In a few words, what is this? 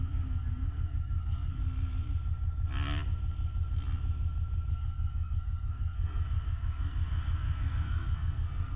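motorcycle engine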